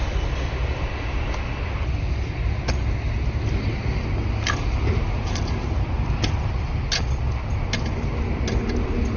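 Scattered sharp clinks and knocks, about half a dozen spread unevenly, over a steady low rumble.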